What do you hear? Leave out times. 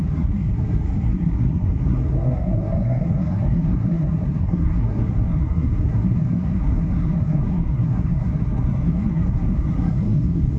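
Steady low rumble of engines and airflow heard inside the cabin of a Boeing 777-300ER climbing after takeoff, from its GE90-115B engines.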